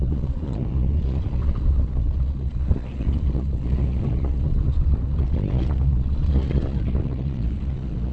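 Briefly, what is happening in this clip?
Wind rushing over the action camera's microphone as a mountain bike rolls fast down a dirt and rock trail, with the tyres crunching over gravel and many short rattles and knocks from the bike over rocks.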